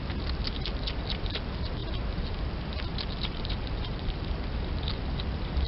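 European hedgehog eating at a feeding spot: irregular small crunchy clicks and smacks, coming in short runs, over a steady background hiss.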